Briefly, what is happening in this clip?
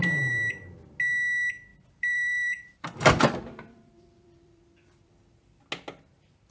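Microwave oven finishing its cycle.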